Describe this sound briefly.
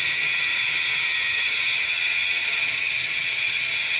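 Snowmobile engine running steadily as the sled travels along a trail, heard from aboard the machine.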